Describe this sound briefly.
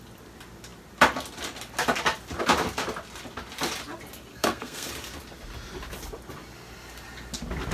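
Scattered clicks and knocks of kitchen utensils and containers being handled, as when bouillon paste is spooned out of a jar.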